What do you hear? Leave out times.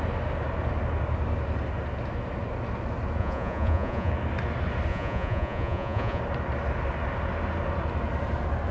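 Tokara-class patrol vessel's engines running with a steady low rumble as it comes into port.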